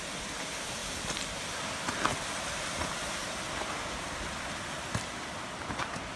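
Hiking footsteps on a rocky scree path: boots crunch and knock on loose stones at irregular moments, over a steady hiss.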